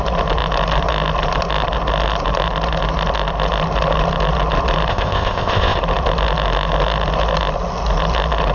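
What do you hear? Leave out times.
Steady wind rush and low buffeting rumble on the microphone of a camera mounted on a moving racing bicycle, mixed with tyre noise on the asphalt.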